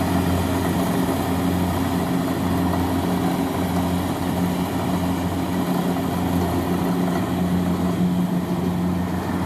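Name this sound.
combine harvester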